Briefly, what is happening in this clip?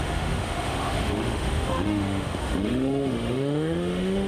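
Mitsubishi Lancer Evolution VI rally car's turbocharged four-cylinder engine under hard acceleration. Its pitch climbs, drops briefly at a gear change and climbs again.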